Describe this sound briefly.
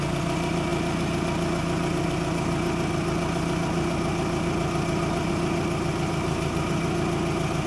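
A 1998 Toyota Camry's 2.2-litre four-cylinder engine idling steadily, running up to operating temperature to bleed air out of its freshly refilled cooling system.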